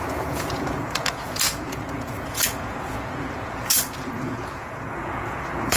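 Novritsch SSP5 gas airsoft pistol firing two sharp shots about a second apart near the end, into a chronograph, after a few lighter sharp clicks earlier.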